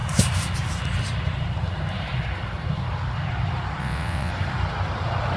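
Distant jet aircraft engines across the airfield, a steady low rumble with a noisy wash above it. A few short handling clicks come near the start.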